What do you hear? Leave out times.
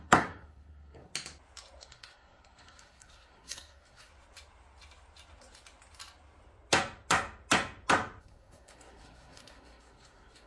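A plastic-faced hammer tapping carriage-bolt heads down into the wooden slats of a cast-iron garden bench, in short bursts of sharp taps with pauses between.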